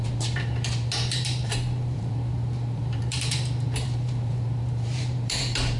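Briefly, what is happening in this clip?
A torque wrench ratchets and clicks in short, irregular strokes as the ring gear bolts on a Dana 44 carrier are torqued to spec.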